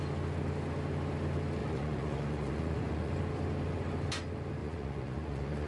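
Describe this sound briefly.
Foley Belsaw sawmill running steadily, its circular head saw spinning free without cutting, with a deep even hum.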